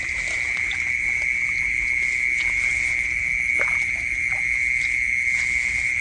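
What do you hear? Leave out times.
A rice paddy's night chorus of calling animals: a steady, unbroken high-pitched drone with fainter higher trills over it. Small scattered wet squelches and splashes come from hands working in shallow mud and water.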